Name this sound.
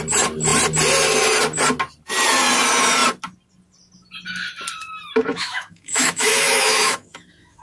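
cordless drill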